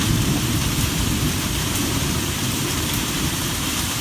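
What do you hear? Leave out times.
Heavy rain falling steadily, with rolls of thunder.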